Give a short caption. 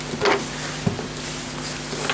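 Light handling noises: a few sharp small clicks and soft rubbing as a metal nail-stamping image plate is handled in its foam holder, over a faint steady hum.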